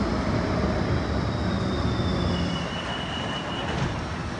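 Bombardier Flexity Outlook tram running through an underground station: a steady rumble of wheels on rails with faint high-pitched wheel squeal, one squeal tone sharper for about a second past the middle.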